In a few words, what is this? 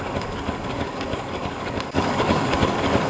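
engine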